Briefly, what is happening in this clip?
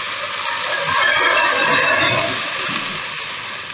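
Milk poured into a very hot pan of ghee-browned vermicelli, sizzling and hissing.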